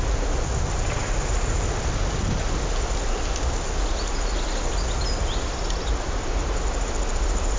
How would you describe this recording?
Arribas de Sao Joao, rio Douro. Mapa Sonoro do rio Douro. Cliffs in the Douro. Douro River Sound Map